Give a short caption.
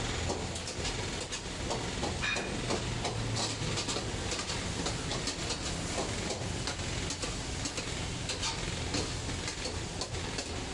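Steel ladle scraping and clattering against a karahi wok as mutton sizzles over a high gas burner flame: a steady rush of noise with frequent short clicks.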